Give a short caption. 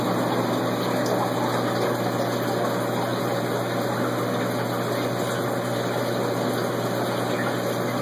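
Saltwater aquarium pumps running steadily: a low electric hum under a constant rush of circulating water.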